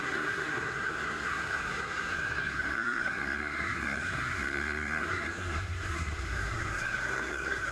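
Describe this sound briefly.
Race ATV engine heard from the rider's helmet, revving hard and shifting through the gears, its pitch repeatedly climbing and falling between straights and corners.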